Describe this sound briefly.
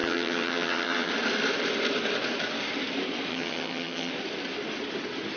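DC model railway locomotives and wagons running on the track.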